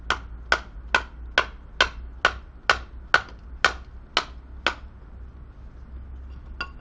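Batoning: a wooden baton knocking on the spine of a Böker Bushcraft Plus knife, driving the blade down through a piece of wood. Eleven sharp knocks about two a second, then one lighter knock near the end.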